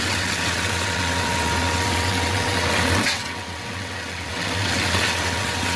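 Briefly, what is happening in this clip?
New Holland TVT155 tractor's diesel engine running steadily under load, driving a Maxer forestry mulcher whose rotor keeps up a steady whine, with a few knocks as it shreds brush.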